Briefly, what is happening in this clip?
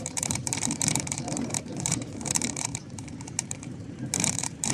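Outdoor urban ambience: a steady low rumble of traffic, with frequent short rustling crackles over it.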